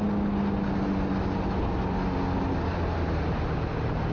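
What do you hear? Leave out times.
Motorcycle engine running under load, its pitch rising and falling again and again with throttle and gear changes through the bends, over a steady rush of wind.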